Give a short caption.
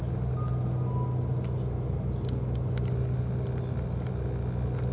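A steady low mechanical hum that runs without change.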